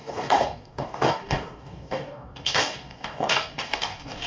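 Irregular clicks, taps and rustles of a trading card box and its packaging being handled by hand.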